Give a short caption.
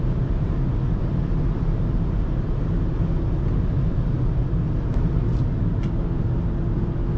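Cabin noise of a BMW X2 xDrive20i at Autobahn speed, around 180 to 217 km/h: a steady rush of wind and tyre noise over the drone of its 2.0-litre turbocharged four-cylinder engine under load.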